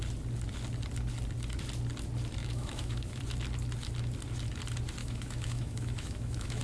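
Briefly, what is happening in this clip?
An elbow and forearm pressing and sliding over an oiled bare back in deep-tissue massage: a running patter of small skin-friction clicks and crackles, over a steady low hum.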